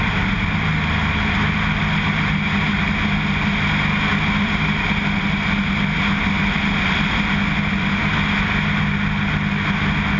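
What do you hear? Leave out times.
Single-engine floatplane's piston engine and propeller droning steadily, with wind rushing over the microphone.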